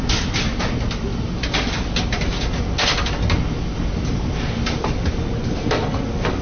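Steady low rumble of a ferry's onboard machinery, with scattered short clinks and knocks of dishes and trays at a cafeteria counter. The sharpest knock comes about three seconds in.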